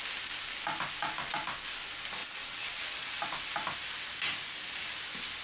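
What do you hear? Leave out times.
Minced meat (kefta) and diced peppers sizzling in a non-stick frying pan while a wooden spatula stirs them, scraping and tapping against the pan in short irregular clusters.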